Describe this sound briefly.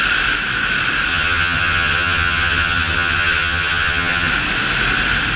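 Motorcycle at steady cruising speed, heard as a constant rush of wind on the microphone over the running engine.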